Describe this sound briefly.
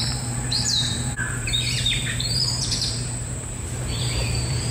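Birds chirping and whistling in short high calls over outdoor ambience, with a steady low hum underneath.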